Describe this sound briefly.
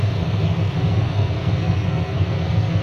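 Oil-fired aluminium melting furnace in operation: the oil burner firing together with its electric centrifugal combustion-air blower, a loud, steady noise with a heavy low rumble.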